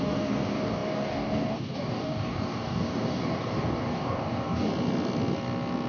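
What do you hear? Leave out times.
Kawasaki Z125's single-cylinder engine pulling under load, its pitch climbing steadily.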